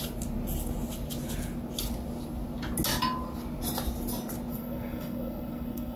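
Small handling sounds of metal tweezers working on a Bluetooth intercom circuit board: scattered faint ticks and scrapes, with one sharp click about two and a half seconds in. A steady low hum runs underneath.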